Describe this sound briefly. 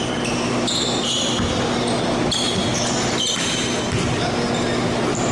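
Basketball game on a hardwood court: the ball bouncing and sneakers squeaking again and again in short high squeals, over the echoing din of a gym with voices.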